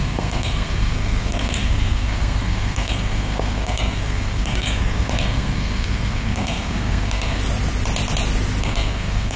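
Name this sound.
computer mouse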